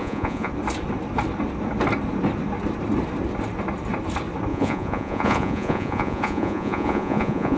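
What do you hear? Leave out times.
A 2 ft narrow gauge train running along the track: a steady rumble with frequent, irregular sharp clicks from the wheels and rails.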